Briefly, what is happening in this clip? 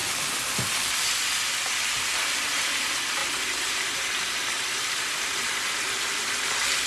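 Ground meat sizzling and frying in a pan on the stove, a steady hiss.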